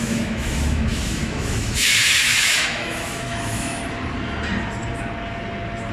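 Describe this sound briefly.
Hundegger ROBOT-Drive timber joinery machine at work.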